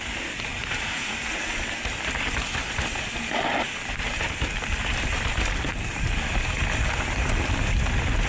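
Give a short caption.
Mountain bike riding down a dirt trail, heard from a camera mounted on the rider or bike.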